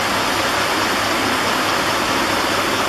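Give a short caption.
Steady even hiss with a faint low hum underneath, unchanging throughout: background noise with no distinct events.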